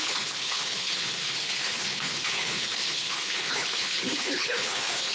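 Heavy rain pouring onto wet, flooded paving: a steady hiss of falling rain with scattered splashes.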